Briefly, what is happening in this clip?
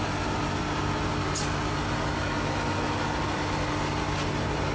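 Steady machine hum made of several low tones over a noisy rush, broken by a few sharp clicks.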